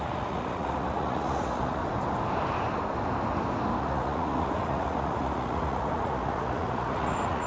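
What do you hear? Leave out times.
Steady outdoor background noise, a rushing haze like distant road traffic.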